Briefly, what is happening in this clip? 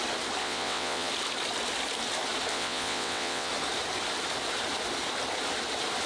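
Steady, unbroken rush of running water, like a forest stream.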